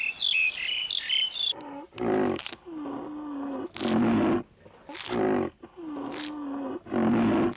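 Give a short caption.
A series of different animal calls, cut one after another.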